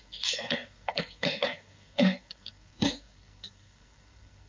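A quick series of sharp clicks and knocks, about eight in the first three seconds and one faint one a little later, then quiet: handling noise as the oil bottle is brought over the metal tray.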